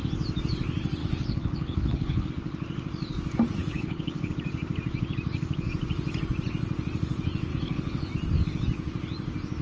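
An engine running steadily with a fast, even beat, while birds chirp over it; a single sharp click is heard about three and a half seconds in.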